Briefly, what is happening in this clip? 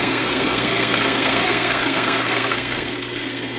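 Decades-old Cuisinart food processor motor running steadily, blending walnut pesto while olive oil is drizzled in through the feed tube.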